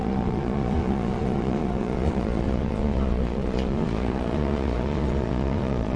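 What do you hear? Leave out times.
Bus drivetrain heard from inside the passenger cabin while the bus is on the move: a steady low engine rumble, with ZF gearbox and cooling-fan ('hoover') whines that slowly rise and fall in pitch.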